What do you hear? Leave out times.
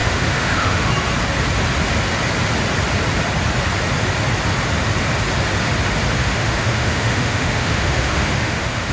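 Steady, even rush of a tall indoor waterfall, the Rain Vortex, falling from a glass dome into a basin.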